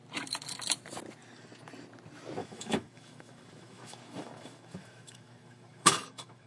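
A 1985 Club Car electric golf cart, its electric drive near silent, with a faint steady hum under scattered clicks, rattles and knocks. The sharpest and loudest knock comes a little after five and a half seconds in.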